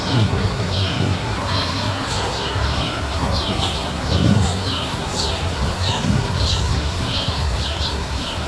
Morasko, near garbage truck depot - bird activity during light rain
swarms of birds active in a small park nearby. spacey chirps. rosters and peacocks behind the fence voicing their presence. faint sounds of a mass in a church a few hundreds meters away. worker power-washing the trucks on the other side.